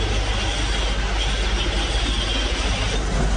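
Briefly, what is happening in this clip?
Foundry sand-mixing machine running with a steady, loud low hum and a constant rattling noise as moulding sand is worked.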